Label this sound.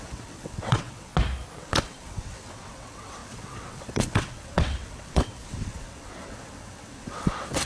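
volleyball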